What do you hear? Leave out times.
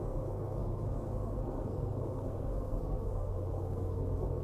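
Car engine and tyre noise heard from inside the cabin while driving: a steady low drone with an even engine hum and no revving.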